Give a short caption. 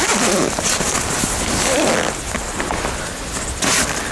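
Rustling of the tarp and sleeping gear as someone shifts and settles in under a tarp shelter.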